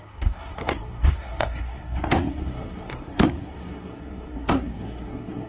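Aerial fireworks shells bursting overhead: a quick run of sharp bangs and pops, with three heavy booms about a second apart in the middle.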